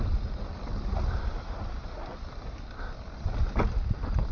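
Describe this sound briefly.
Mountain bike rolling down a dirt forest trail.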